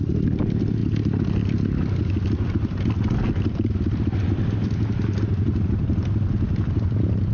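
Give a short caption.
Pit bike engine running at steady throttle while riding a rough dirt trail, recorded from on the bike, with many small rattles and knocks from the bike over the bumps.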